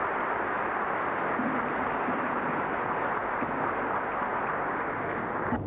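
An audience applauding steadily, a dense even clapping that sounds dull and muffled.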